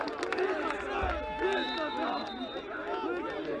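Stadium crowd and sideline voices at a college football game, many people talking and calling out at once.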